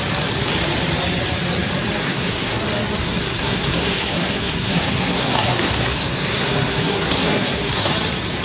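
Several go-kart engines idling together on the starting grid, a steady low drone with no revving.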